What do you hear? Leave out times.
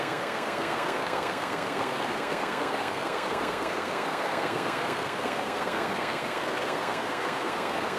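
Stream water rushing over rocks in a shallow riffle, a steady, even rush with no distinct splashes.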